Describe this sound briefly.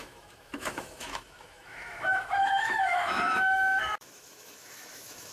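A few scrapes and knocks of a spoon stirring in a clay pot.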